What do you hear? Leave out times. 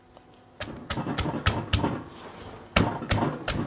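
Wooden pestle pounding whole shallots, garlic cloves, chilies and lemongrass in a granite mortar.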